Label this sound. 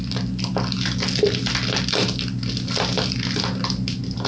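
soap lather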